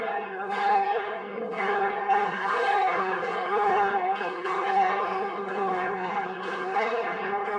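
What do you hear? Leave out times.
Swinging church bells ringing, with repeated clapper strokes and a long hum between them.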